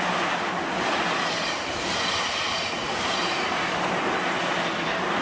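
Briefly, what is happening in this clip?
Electric commuter train passing close by over a level crossing, a steady rumble and clatter of wheels on the rails.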